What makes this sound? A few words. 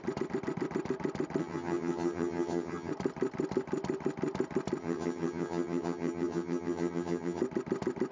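stationary engine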